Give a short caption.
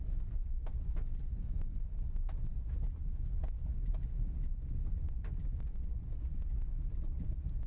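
Car cabin while driving slowly in rain: a steady low rumble of the car moving, with scattered light taps of raindrops on the glass and body.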